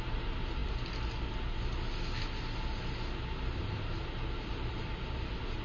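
Steady low drone of a car ferry's engines heard on board, with a faint constant hum over it.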